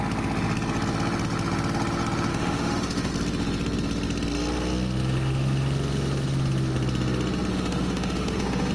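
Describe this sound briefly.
Victa Silver Streak 160cc two-stroke lawnmower engine on a cold start.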